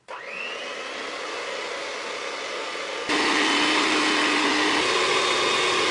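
A short knock, then an electric hand mixer with a wire balloon whisk starts up and runs with a steady whir, beating egg whites into meringue foam in a glass bowl. It steps up louder about three seconds in.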